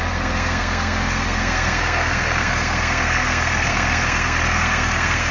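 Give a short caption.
Diesel engine of a Dieci telehandler running steadily at low revs while its boom holds a wooden frame.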